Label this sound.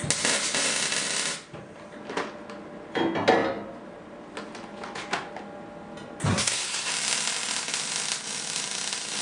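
arc welder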